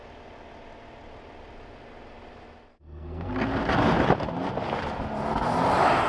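Toyota Tundra pickup's engine running steadily, then, after a cut about two and a half seconds in, revving louder and rising in pitch as the truck works to climb out of soft snow on traction boards, with a sharp knock partway through.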